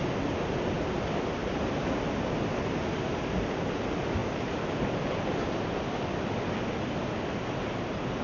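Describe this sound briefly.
Tsunami floodwater rushing and churning over a seawall and through the streets: a loud, steady wash of water noise.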